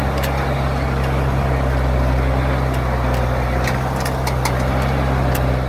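Engine of a loaded truck running steadily as it drives a rough, rocky dirt track, heard from inside the cab, with scattered sharp knocks and rattles from the jolting vehicle. The sound cuts off abruptly at the very end.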